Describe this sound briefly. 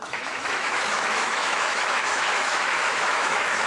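An audience applauding.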